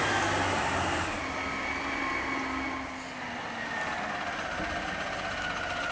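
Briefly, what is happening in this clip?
Garbage truck running with a high-pitched whine that holds steady.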